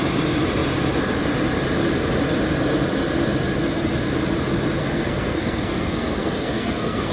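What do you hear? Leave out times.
The four jet engines of a taxiing Boeing 747 freighter make a steady rumbling jet noise with a low hum.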